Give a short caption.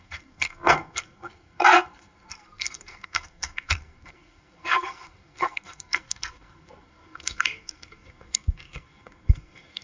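Thin apple slices being mixed through cake batter in a bowl.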